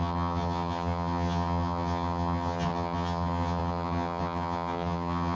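EMD two-stroke diesel locomotive running steadily under way, a low engine drone over rumbling wheels on the rails, with scattered sharp clicks.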